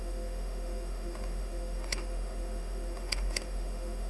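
Four sharp computer mouse clicks: one at the start, one near the middle, and a quick double-click about three seconds in, over a steady electrical hum.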